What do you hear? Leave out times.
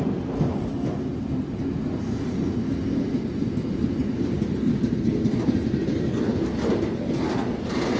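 Freight train of tank wagons and hopper wagons rolling past close by: a steady rumble of wheels on the rails with a continuous clatter, no locomotive horn.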